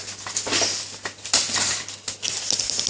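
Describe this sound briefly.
A pet parrot rolling and scuffling on its back in loose litter on a cage top, grabbing at hanging toys: irregular rustling, scratching and clicking.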